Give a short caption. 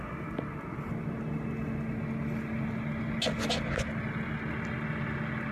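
New Holland T6.145 tractor pulling a McHale V660 round baler, its diesel engine running with a steady hum.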